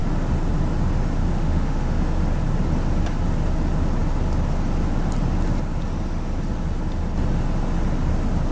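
Steady low rumble, heaviest in the deep bass, with a couple of faint ticks about three and five seconds in.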